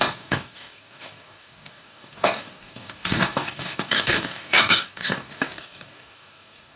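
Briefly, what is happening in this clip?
A computer power supply's circuit board and its sheet-metal case being handled: irregular clicks, knocks, scrapes and rustles, in clusters with quiet gaps.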